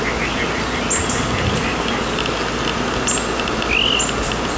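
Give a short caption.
A swarm of honey bees buzzing steadily as they fly in and out of a hollow oak tree, with scattered short high chirps over the hum.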